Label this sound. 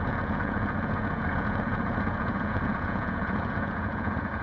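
ATV engine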